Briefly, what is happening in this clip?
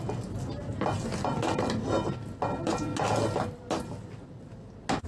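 A metal spoon stirring cubed pork liver with dried oregano in a plastic tub, clicking and scraping against the sides.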